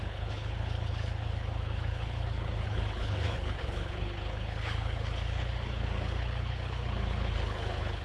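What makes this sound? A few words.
heavy machinery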